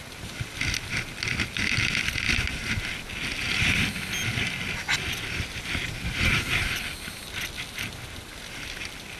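Footsteps crunching and shifting on loose riprap stones, with rod-handling rustle, in irregular clusters; one sharp click about five seconds in.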